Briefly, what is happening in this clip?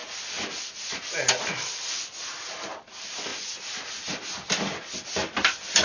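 Wallrock thermal wall liner being unrolled and smoothed onto a pasted wall by hand: continuous rubbing and rustling of the thick liner against the wall, with frequent sharp crackles.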